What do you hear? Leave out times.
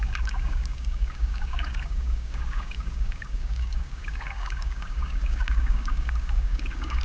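Underwater water sound.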